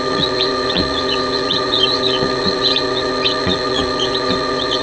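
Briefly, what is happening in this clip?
Steady electric hum of an incubator.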